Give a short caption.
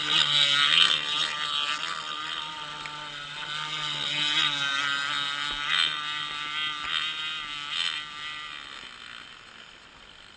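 Petrol-engined radio-controlled model speedboat running on the water, its engine note wavering up and down as it is throttled.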